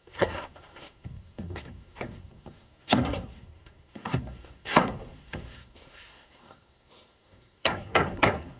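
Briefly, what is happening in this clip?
Hammer blows on wood, in quick runs of a few strikes with short pauses between.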